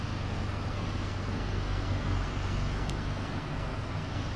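Steady low rumble and hiss of background room noise, with a faint single click a little over two and a half seconds in.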